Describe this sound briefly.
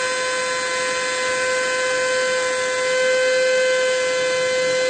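CNC router spindle running at a steady high-pitched whine while its engraving bit mills clear 5 mm acrylic sheet.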